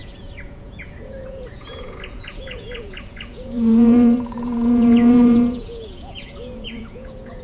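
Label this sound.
bee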